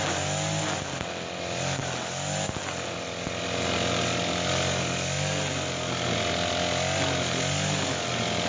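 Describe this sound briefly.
Backpack brush cutter with an Ogawa GX35 single-cylinder four-stroke engine running at working speed, its nylon line cutting grass. The engine note is steady, dipping and rising a little in pitch.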